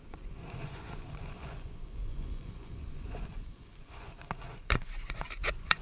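Wind buffeting the microphone with a fluctuating low rumble, then a quick run of sharp clicks and knocks about four and a half seconds in, the last the loudest.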